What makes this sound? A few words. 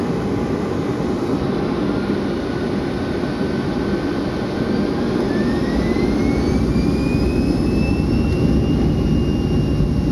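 jet engine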